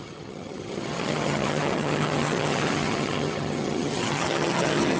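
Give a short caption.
Ocean surf breaking on a sandy beach.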